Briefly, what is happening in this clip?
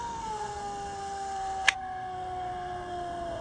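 A domestic cat's long, low warning yowl in a standoff with another cat.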